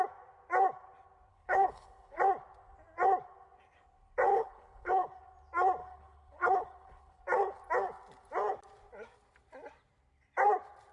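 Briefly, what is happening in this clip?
Bluetick coonhound barking treed at a fox squirrel up the tree.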